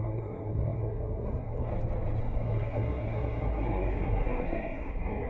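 Steady low rumble of a car driving at speed, tyre and engine noise heard from inside the cabin through a dashcam microphone.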